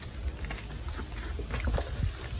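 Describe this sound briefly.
Plastic zip-lock bags of loose tobacco rustling and crinkling faintly as they are handled, with many small rustles and clicks throughout.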